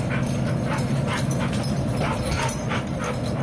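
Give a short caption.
A dog whimpering in a run of short, high whines, over a steady low hum.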